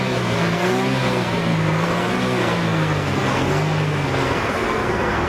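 Mercedes-Benz CLK 320's V6 engine revved gently up and down by repeated pumping of the accelerator pedal, rising and falling about once a second, then dropping back toward idle near the end.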